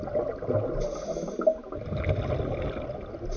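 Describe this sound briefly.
Scuba diver breathing through a regulator underwater.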